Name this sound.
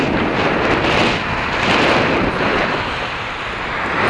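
wind noise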